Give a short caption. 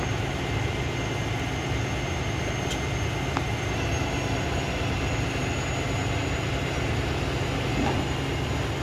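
Heavy diesel truck engines running steadily: a low, constant rumble with a faint high-pitched whine over it.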